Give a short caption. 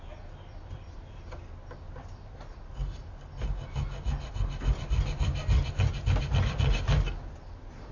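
A small hand chisel scraping into a wooden knife handle, cutting an anti-slip grip pattern.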